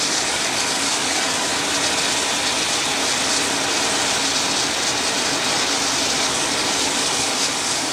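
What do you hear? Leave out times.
AH-64D Apache helicopters' twin turboshaft engines running on the ground: a steady turbine whine over a dense rushing hiss that holds level throughout.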